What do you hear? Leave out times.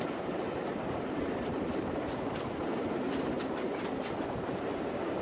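Train coach running along the track, heard from on board: a steady rumble of wheels on rail.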